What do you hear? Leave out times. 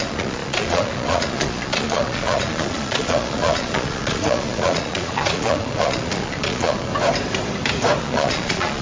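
Zhengrun ATJ400 automatic box former and corner taping machine running.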